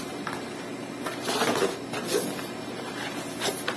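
Cardboard box being handled and its flaps pulled open: rustling and scraping of cardboard with a few light knocks, loudest about one and a half seconds in.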